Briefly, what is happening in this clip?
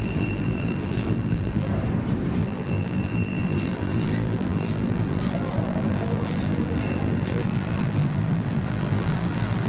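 Freight train cars rolling slowly through a tight curve, the wheels rumbling and clacking over the rail.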